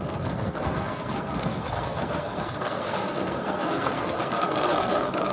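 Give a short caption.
Radio-controlled aerobatic model airplane's motor running steadily at low power while the plane rolls along the runway.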